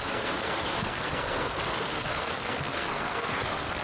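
Clear plastic bags and noodle packet wrappers crinkling and rustling steadily as several people unwrap them by hand, a dense crackle of many small ticks.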